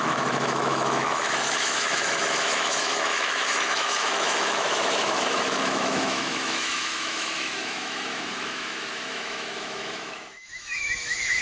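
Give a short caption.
Helicopter running loud.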